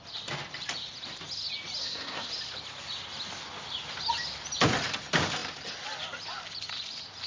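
Small birds chirping steadily in the background, with two sharp knocks about half a second apart a little past the middle.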